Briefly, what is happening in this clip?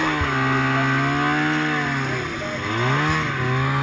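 A 1974 Rupp Nitro snowmobile's two-stroke engine heard from on board the sled.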